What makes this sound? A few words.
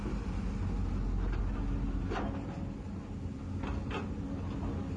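RC excavator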